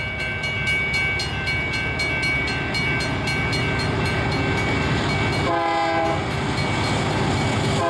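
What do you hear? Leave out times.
Westbound Union Pacific grain train approaching behind a GE C44AC-CTE lead locomotive, its multi-note air horn sounding.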